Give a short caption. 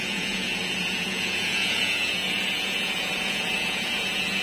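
Keelat KEAB002 battery-powered electric leaf blower running steadily, a high-pitched whine over rushing air as it blows dry leaves.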